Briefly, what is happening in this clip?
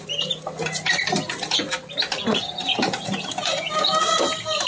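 Four-week-old kampung chicken chicks peeping and chirping.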